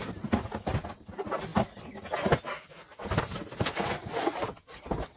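Cardboard box flaps and crumpled brown packing paper rustling and scraping as a boxed part is handled in the box, in a run of irregular rustles and small knocks.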